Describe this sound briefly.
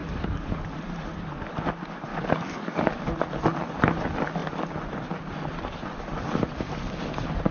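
M2S All Terrain R750 electric fat-tire bike riding over a thin layer of cold snow: tires crunching and bumping along the trail.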